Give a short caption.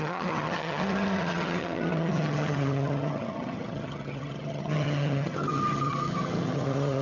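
Car engines running hard at full throttle, rising in pitch through each gear and dropping at every shift, over several runs cut one after another.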